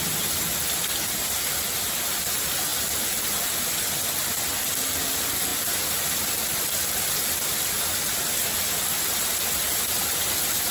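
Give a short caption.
Heavy rain falling: a steady, even hiss of a downpour that does not let up.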